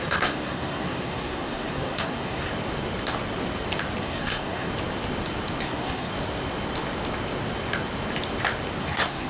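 A ragdoll cat crunching dry kibble from a stainless steel bowl: scattered sharp crunches at an uneven pace, the loudest near the start and near the end.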